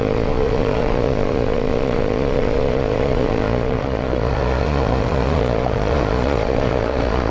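BMW G310 GS single-cylinder motorcycle engine running under load at fairly steady revs while riding up a rough, rocky gravel track, its pitch dipping slightly about halfway through.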